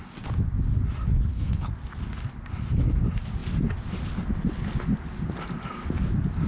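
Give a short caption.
Footsteps of a person walking across mown grass and onto asphalt, a string of short steps over a low rumble.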